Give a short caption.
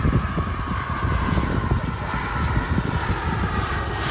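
Jet engine noise from an Airbus A320 landing and rolling out along the runway.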